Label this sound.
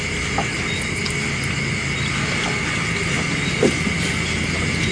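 insects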